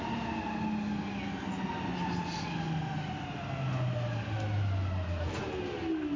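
Helsinki Metro M100 train's AC traction drive whining as the train brakes into a station, several tones gliding steadily down in pitch as it slows. Near the end a second set of tones sweeps down more steeply.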